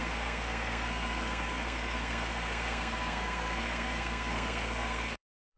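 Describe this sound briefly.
An engine idling steadily.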